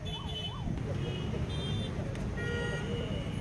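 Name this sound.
siren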